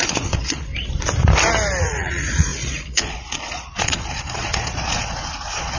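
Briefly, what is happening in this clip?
Daiwa baitcasting reel during a cast: a few light clicks.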